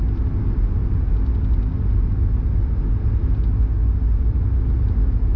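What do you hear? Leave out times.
Steady low rumble and hum inside the cabin of an Airbus A220 taxiing with its Pratt & Whitney PW1500G geared turbofans at low power, with a faint high whine above it.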